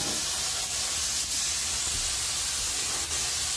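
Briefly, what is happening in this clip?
Compressed-air spray gun hissing as it sprays glue.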